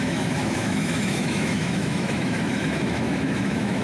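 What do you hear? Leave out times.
A long freight train of open gondola wagons running past at speed, its steel wheels giving a steady rolling rumble on the rails.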